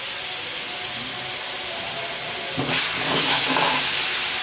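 Ground tomato sizzling and hissing in hot spiced oil in a frying pan while a spoon stirs it. The sizzle gets louder about three seconds in, as steam rises from the stirred pan.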